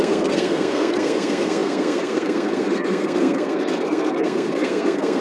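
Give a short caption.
Tram running on its rails, a steady rumble heard from inside the car.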